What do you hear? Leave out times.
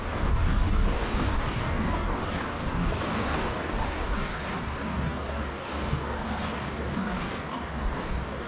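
Wind gusting on the microphone in irregular low rumbles, over a steady wash of choppy water running along the hull of a small Primaat sailboat under sail.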